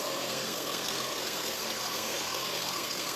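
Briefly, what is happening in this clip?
Cordless drill spinning the screw of a scissor jack to lift a heavy touring motorcycle.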